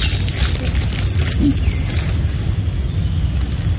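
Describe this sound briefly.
Insects chirping.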